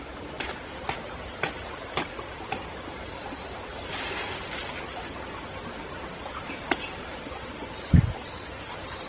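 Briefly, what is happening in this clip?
Dry branches and twigs snapping and cracking, with leaves rustling, as a person climbs over a pile of fallen trees.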